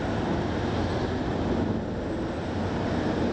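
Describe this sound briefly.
Diamond Z wood waste grinder with its Caterpillar 3412 diesel running under load as logs and brush are fed in and ground. The result is a loud, continuous drone of heavy machinery that holds steady throughout.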